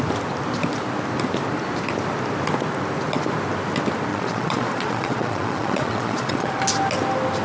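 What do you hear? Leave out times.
Footsteps of 10-inch-heeled Pleaser BEYOND-2020 platform boots on concrete.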